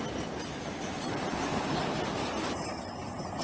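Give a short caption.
Loaded freight flatcars rolling past close by, their steel wheels clattering over the rails.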